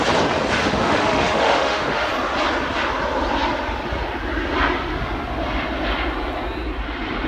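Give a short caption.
Allegiant McDonnell Douglas MD-80-series jet's rear-mounted Pratt & Whitney JT8D turbofans at takeoff thrust through the takeoff roll, rotation and climb-out. It is a loud, rough, crackling jet rumble that eases slightly as the plane climbs away.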